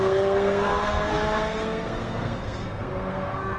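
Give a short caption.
Several race cars' engines accelerating through a bend one after another, their pitch climbing and dropping with gear changes as each car passes.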